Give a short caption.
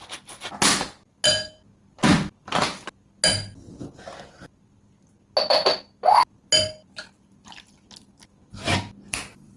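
Close-miked food-preparation sounds: a long series of separate clicks, taps and wet squelches from deveining raw prawns with a knife and handling ingredients and bottles on a wooden board.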